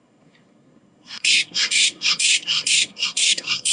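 Blood pressure cuff being pumped up with the rubber hand bulb of an ADC aneroid sphygmomanometer: rapid squeezes starting about half a second in, about three a second, each a short airy rush through the bulb's valve as the cuff pressure climbs.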